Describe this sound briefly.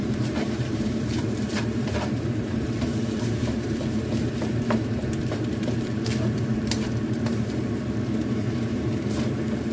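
Fried rice sizzling in a non-stick wok while a wooden spatula stirs and tosses it, with irregular light scrapes and taps of the spatula against the pan over a steady low hum.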